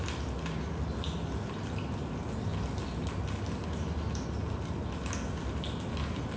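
Raindrops dripping into a basement: scattered, irregular drips and plinks over a steady low rumble.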